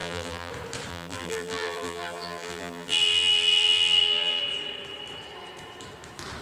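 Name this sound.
buzzer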